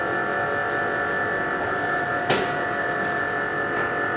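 Steady electrical hum made of several fixed high tones, with a single sharp click about two seconds in.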